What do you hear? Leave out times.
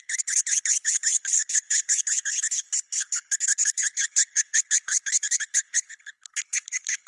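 Edible-nest swiftlet lure call: a dense, continuous twittering chatter of rapid high chirps.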